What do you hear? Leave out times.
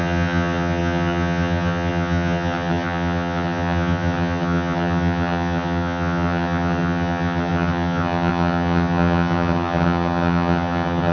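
Galaxy box fan running on its low setting: a steady rush of air over a motor hum, easing down a little as the blades slow from medium speed.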